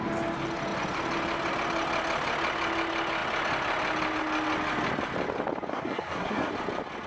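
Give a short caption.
2001 International 4700 truck's engine idling steadily.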